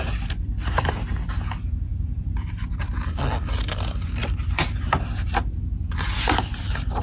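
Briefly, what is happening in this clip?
Pages of a picture book being flipped and the book handled, paper rustling in short irregular bursts with a few sharp snaps.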